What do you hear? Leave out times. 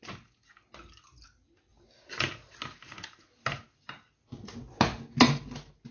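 Wooden spatula pressing and scraping squeezed lemon pieces against a metal mesh strainer, wringing the juice through.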